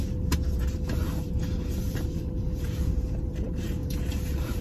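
Steady low rumble of a car idling, heard inside the cabin, with a faint steady whine and a single light click about half a second in.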